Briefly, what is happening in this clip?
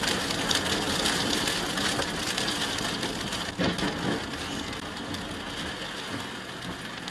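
Steady hiss of rain and tyres on a wet road, heard from inside a moving car.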